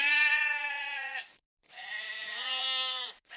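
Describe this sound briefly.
Bleating of a farm animal: three long calls.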